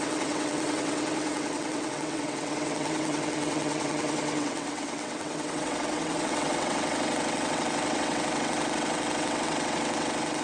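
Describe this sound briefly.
Early-1960s Mitsubishi MAZ4 sewing machine running as it stitches through fabric, its motor and needle mechanism running steadily.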